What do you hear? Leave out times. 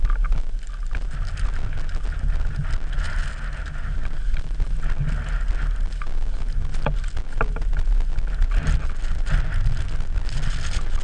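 Wind buffeting an action-camera microphone: a loud, steady low rumble, with a few sharp clicks and knocks now and then.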